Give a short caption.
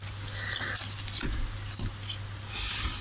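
Crunchy foam-bead slime being squeezed, stretched and kneaded by hand, its beads crackling and popping.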